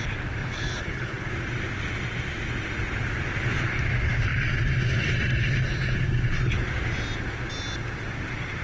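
Wind rushing over the microphone of a paraglider in flight, louder for a couple of seconds about halfway through. A paragliding variometer beeps in short high bursts now and then, the tone it gives when the glider is climbing in lift.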